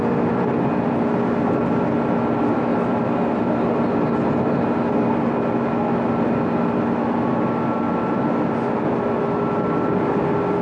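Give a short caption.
JR East 205 series electric train, motor car MoHa 205-612, running at a steady speed, heard inside the passenger cabin: continuous wheel-and-rail running noise with several steady whining tones that hold their pitch throughout.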